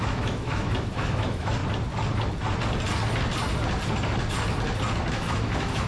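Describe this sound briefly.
1800s-style sawmill running: the carriage's ratchet feed mechanism clicks in a steady, regular rhythm over a constant low rumble of the gearing and drive.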